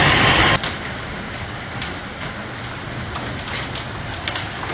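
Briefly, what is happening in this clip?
Hail and heavy rain pelting a roof.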